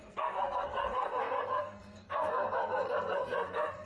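Stray dogs barking in two long, rapid volleys, each about a second and a half, with a short break just after two seconds in.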